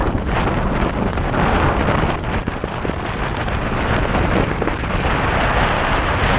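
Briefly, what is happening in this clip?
Wind buffeting the microphone of a camera on a moving road bicycle, over the rumble and rattle of the bike's tyres on rough, cracked asphalt.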